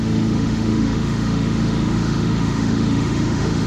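A dinghy's small outboard motor running steadily at a constant speed, a loud low drone that fades out at the very end.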